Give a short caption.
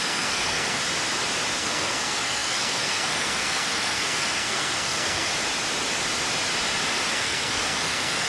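Sponge-media blaster running continuously, a loud, steady, high hiss of compressed air driving abrasive sponge media against painted wooden ceiling planks as it strips the paint.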